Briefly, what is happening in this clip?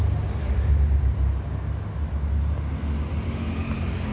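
Steady city road traffic, cars passing on a busy street, with an Athens Line 1 electric commuter train approaching and running past below.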